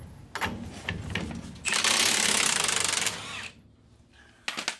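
Cordless impact wrench hammering a suspension bolt loose: a few short clicks and brief bursts, then about a second and a half of loud, rapid hammering, and two short bursts near the end. The bolt breaks free easily, with no sign of being seized.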